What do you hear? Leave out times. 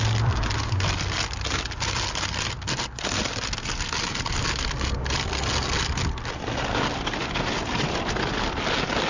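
Plastic snack bags crinkling and rustling as they are handled and pushed onto shelves, in a dense run of irregular crackles.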